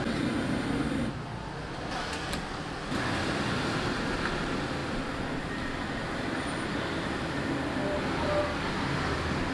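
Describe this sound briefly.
Commercial stainless-steel steam cabinet running at full steam.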